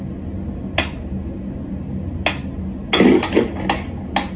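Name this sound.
metronome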